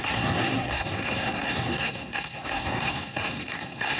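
Irregular knocks and clinks of hand tools on metal, several strikes a second with uneven spacing, over a steady background hiss.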